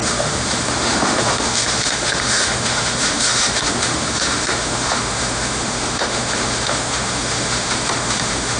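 Cardboard four-pack cartons of cans being handled on a steel roller conveyor: light, irregular clicks and knocks, the sharpest about six seconds in, over a steady low hum from the packaging line.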